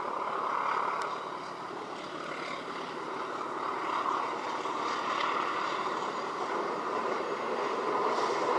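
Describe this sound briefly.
Diesel-hauled passenger train approaching, its locomotive engine drone and running noise growing steadily louder.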